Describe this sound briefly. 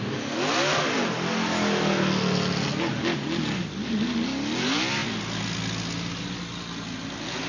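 NASCAR stock cars' V8 engines running at low speed and blipping the throttle.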